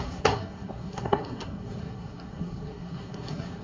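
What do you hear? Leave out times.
A few sharp clicks and knocks of parts being handled and fitted on a plastic-bodied overlock sewing machine as it is reassembled.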